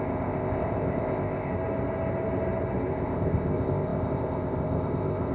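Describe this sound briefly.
Rail maintenance vehicle running along the track, its engine and running gear making a steady, even noise.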